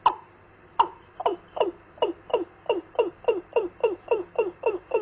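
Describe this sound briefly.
Recorded chicken call played through a bird-trapping amplifier's loudspeaker.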